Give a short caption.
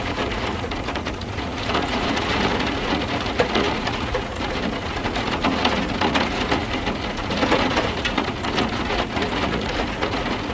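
Steady soft rain, with many small drops tapping densely on windows.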